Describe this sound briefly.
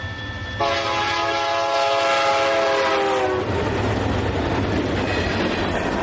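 Freight locomotive horn sounding a series of blasts for a grade crossing: long, two short.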